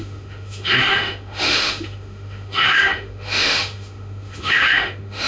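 A man breathing forcefully and rhythmically through nose and mouth while doing squats, about one sharp, noisy breath a second, alternating breath in and breath out in time with each rise and descent.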